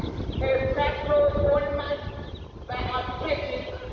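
Group of protesters chanting in unison at a distance, in phrases of one to two seconds with short breaks, over a low rumble.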